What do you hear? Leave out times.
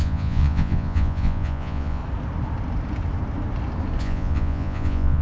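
Bicycle ridden at speed, its frame and fittings creaking and clicking over a steady low rumble of wind on the camera's microphone.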